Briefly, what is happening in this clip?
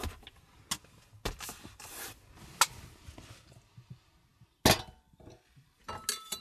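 Kitchen work with tableware and water: scattered clinks and knocks of dishes, pots and glass, with water trickling or pouring between them.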